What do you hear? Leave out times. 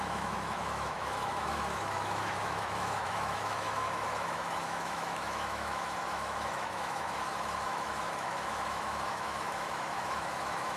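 1989 Honda Gold Wing GL1500's flat-six engine just after starting, idling steadily.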